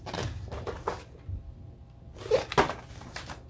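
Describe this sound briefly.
Pages and photo inserts of a K-pop album's photobook being turned and handled: scattered paper rustles and light taps.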